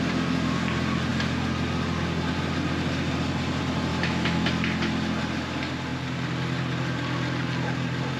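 Jeep Cherokee's engine idling steadily as the vehicle creeps slowly forward, with a few light ticks about three and a half seconds in.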